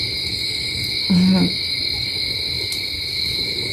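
Night insects, crickets, chirring in a steady high-pitched chorus, with one short low hum about a second in.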